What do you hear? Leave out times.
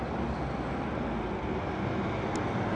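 Steady town-centre traffic noise.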